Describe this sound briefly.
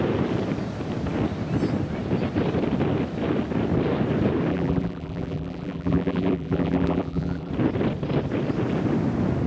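Small waves breaking on a sandy shore, mixed with wind rumbling on the microphone.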